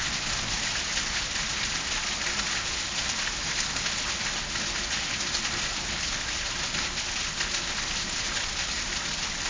Rain coming down from roof
Recorded from a window of a farmhouse. You hear the heavy rain coming down in the garden, water dripping from the roof.
Recorded in Gasel, Switzerland.